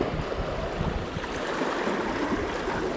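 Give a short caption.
Gale-force wind buffeting the microphone over sea washing against shore rocks.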